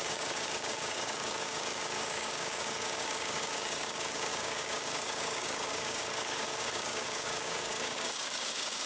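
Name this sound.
car engine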